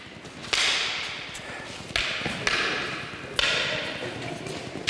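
Wooden hurleys clacking together as swings are blocked in a frontal block drill: four sharp cracks roughly a second and a half apart, each echoing through the hall.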